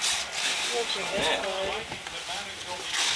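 Low background chatter, with a few short bursts of paper rustling as a wrapped gift is opened; the loudest rustle comes near the end.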